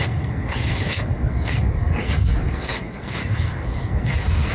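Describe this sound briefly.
Aerosol spray-paint can hissing in many short, irregular bursts as quick strokes are sprayed. Birds chirp faintly in the background.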